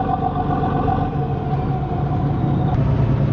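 A fishing boat's engine running steadily: a low hum with a higher steady tone over it that drops out about three seconds in.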